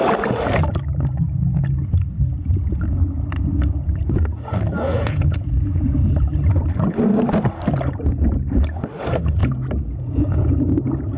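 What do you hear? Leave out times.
Sea water sloshing and gurgling around a camera held at and below the surface against a fishing boat's hull.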